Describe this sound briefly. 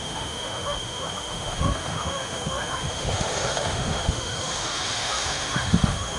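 Distant chorus of many waterfowl calling over one another, a dense steady babble with no single call standing out.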